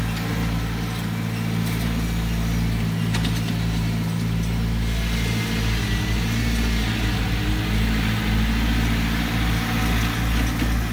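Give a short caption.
Compact tractor's engine running steadily as it works its front-end loader carrying pond spoils for backfill.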